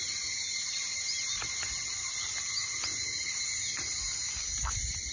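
Steady, high-pitched chorus of insects, with a few faint clicks. Near the end a low steady hum comes in.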